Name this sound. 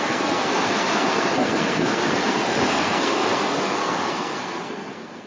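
ocean waves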